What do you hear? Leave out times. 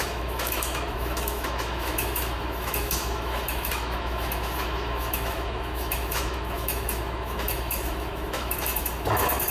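Armature wire being twisted together by gloved hands, the strands creaking and ticking against each other over a steady low hum.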